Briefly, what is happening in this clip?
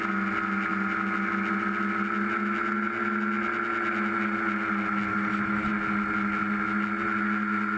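Tricopter's electric motors and propellers heard from the onboard camera: a loud, steady buzz with an even pitch that wavers only slightly.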